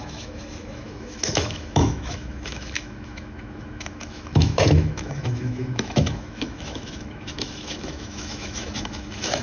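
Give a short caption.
Scissors snipping through sheet paper in a run of short, crisp cuts, with paper rustling between them.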